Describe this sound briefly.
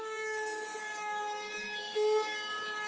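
Table-mounted wood router running at a steady high whine while the edge of a round plywood disc is fed past its bit, the cut adding a rough rasping noise.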